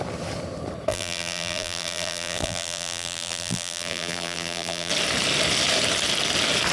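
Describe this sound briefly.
Beef cubes and vegetables frying and sizzling in oil in a camping frying pan, stirred with a spatula that clicks and scrapes against the pan now and then.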